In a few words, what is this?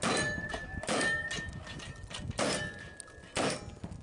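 gunshot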